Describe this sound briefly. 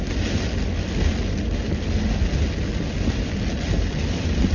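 Heavy rain beating on a moving car, with tyres hissing on the flooded road, heard from inside the cabin over a steady low rumble.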